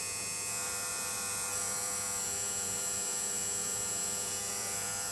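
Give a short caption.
Philips D180 tumble dryer's electric buzzer sounding: a loud, harsh, steady buzz that starts abruptly.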